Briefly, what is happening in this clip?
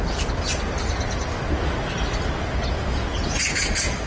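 Steady rushing of shallow stream water over stones, with a low wind rumble on the microphone.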